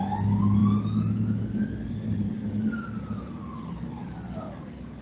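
Emergency vehicle siren wailing: one slow rise and fall in pitch over about five seconds, fading as it goes, over a low steady hum. A faint click near the end.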